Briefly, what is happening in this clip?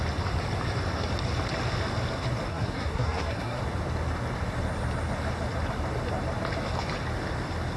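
Steady wind rumble on the microphone over the calm Caspian Sea, with small waves lapping at the shoreline rocks and a few light clicks.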